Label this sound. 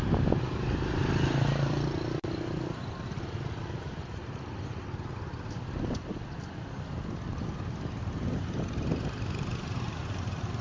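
street traffic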